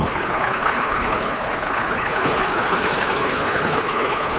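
Steady hum of distant road traffic, a low even wash of passing cars, following a brief moment of train-cabin rumble at the very start.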